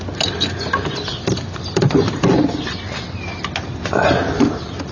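Scattered light plastic clicks and scraping as the ignition coil's electrical connector is plugged in and the coil is pressed into place on the engine, with one louder knock about four seconds in.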